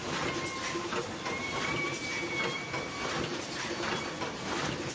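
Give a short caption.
Fully automatic CNC three-colour screen printing machine running: a steady clatter of rapid clicks and a pneumatic hiss.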